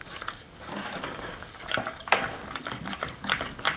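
One-handed trigger bar clamp being tightened onto a wooden jig, its ratcheting trigger and bar clicking in a string of irregular sharp ticks, the loudest just over two seconds in.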